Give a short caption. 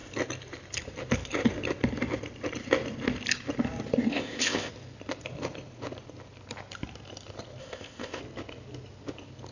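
Close-miked chewing and mouth sounds of a person eating dhido and spicy potato curry by hand, with many small wet clicks.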